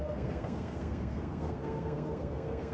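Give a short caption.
Bombardier APM 100 rubber-tyred people-mover car running, heard from inside the cabin as it approaches a station: a steady loud rumble and hiss with a thin motor whine that shifts in pitch.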